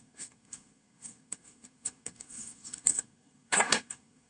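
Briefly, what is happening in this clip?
Metal parts of a soldering iron handle being unscrewed and pulled apart by hand: light scattered clicks and scrapes of the tip, sleeve and threaded nut.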